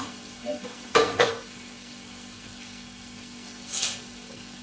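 Chicken pieces with spices frying in a pan, sizzling faintly and steadily. Kitchenware clatters just after the start and again, louder, about a second in, and a short high hiss comes about four seconds in.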